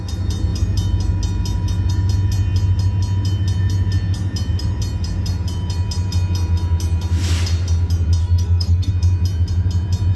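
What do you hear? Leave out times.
Diesel locomotive approaching slowly.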